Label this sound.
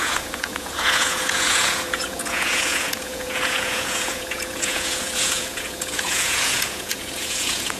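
skis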